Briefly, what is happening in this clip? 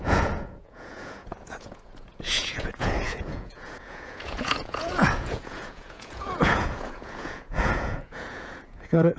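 A person breathing hard in ragged gasps.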